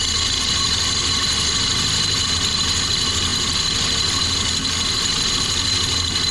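A half-horsepower wood lathe spinning a 4x4 wood blank while a drill press drives a hole saw down into it, the saw cutting a groove to free a sphere: a steady motor hum under a constant cutting hiss and a high whine. The sound cuts off suddenly near the end.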